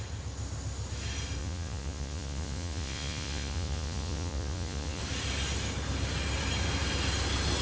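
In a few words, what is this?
passenger train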